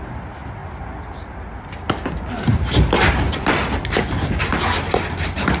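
Platform tennis rally: a string of sharp knocks, roughly two a second, as the ball is struck by the paddles and bounces on the court, starting about one and a half seconds in.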